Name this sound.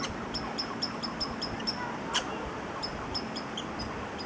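animal call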